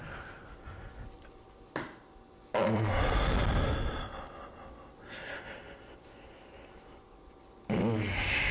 Sound effects > Human sounds and actions
Some upclose sounds of me stroking and moaning into my blue yeti mic.